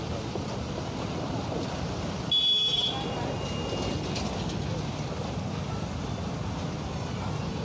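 Traffic noise from vehicles backed up in a jam: engines running steadily. About two and a half seconds in comes a brief, loud, high-pitched sound.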